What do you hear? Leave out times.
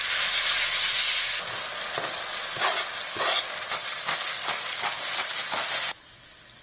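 Bacon pieces and sliced garlic sizzling in oil in a frying pan while a wooden spoon stirs them, with scattered clicks and knocks of utensils.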